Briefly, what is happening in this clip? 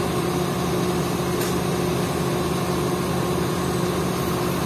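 Mobile crane's diesel engine idling steadily, an even low drone with no change in speed.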